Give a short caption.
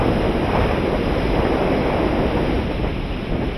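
Rushing wind noise on an onboard camera microphone of a 3.6 m RC glider in flight.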